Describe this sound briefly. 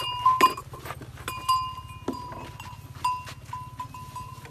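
Cattle and goats feeding at a wooden trough of fresh green fodder: chewing and sharp knocks against the wood.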